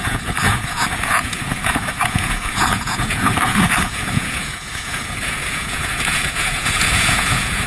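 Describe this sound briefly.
Skis sliding and scraping over packed snow on a downhill run, with wind rushing across the camera's microphone.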